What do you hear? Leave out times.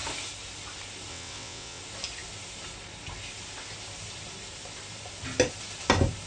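Split dried fish (daing) sizzling in hot oil in a nonstick frying pan, a steady hiss.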